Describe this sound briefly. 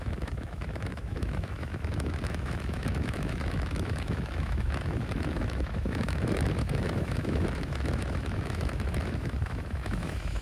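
Car driving on a wet road, heard from inside: steady road and tyre noise with wind buffeting the microphone.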